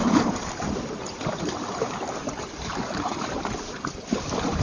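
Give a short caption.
Wooden paddles dipping and splashing in river water with hard, quick strokes, with wind buffeting the microphone.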